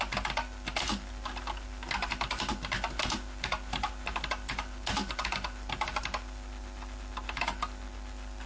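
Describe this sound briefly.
Acorn Electron keyboard being typed on slowly, with irregular key clicks a few at a time and short pauses between them, over a steady low hum.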